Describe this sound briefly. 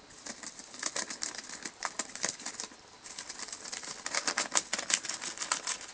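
A gerbil gnawing the edge of a sheet of lined notebook paper: rapid crisp clicking and crunching of teeth on paper, in long runs broken by several short pauses.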